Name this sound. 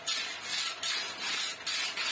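trowel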